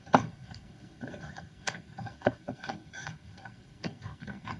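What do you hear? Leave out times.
Light taps, clicks and rubbing as model railroad engine house wall pieces are handled and fitted together on a workbench.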